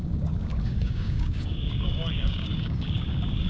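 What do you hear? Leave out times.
Wind on the microphone and water lapping against the hull of a small skiff at sea, with scattered light clicks and knocks.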